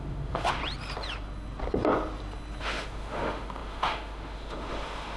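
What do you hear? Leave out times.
Squeegee scraping water-based ink across a screen-print mesh.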